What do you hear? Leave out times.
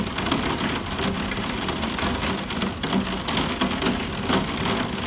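Moderate summer rain falling on a roof window: a steady, dense rush of drops with countless small ticks on the pane, and no thunder.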